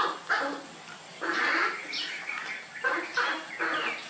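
Baby macaque giving a run of short, squeaky cries, several of them falling in pitch.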